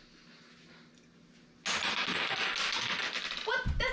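A sudden clatter of small wooden game pieces on a tabletop: a dense run of rapid clicks lasting about two seconds, starting a little before halfway through.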